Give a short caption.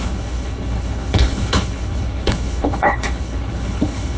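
Metal bench scraper knocking and tapping on a silicone pastry mat as bread dough is cut and portioned: about six sharp clicks spread through.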